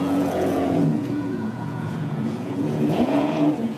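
Ferrari and Lamborghini supercar engines driving slowly past and revving in short throttle blips, one near the start and another about three seconds in.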